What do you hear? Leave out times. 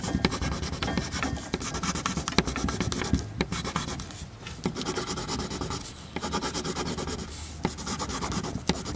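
Graphite pencil scratching on paper, pressed down very hard in quick back-and-forth strokes to lay down the darkest tone, with a couple of brief pauses.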